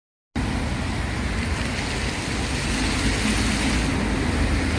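Fountain jet spraying and splashing into its basin: a steady hiss over a low rumble, with road traffic mixed in. It starts abruptly about half a second in and cuts off just before the end.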